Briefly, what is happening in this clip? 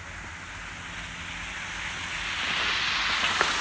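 Steady hiss of skis sliding over packed snow, mixed with wind buffeting the microphone.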